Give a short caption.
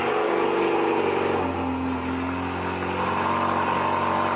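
Alfa Romeo Giulia's tuned 2.0-litre turbocharged four-cylinder cold start, heard at the exhaust tips.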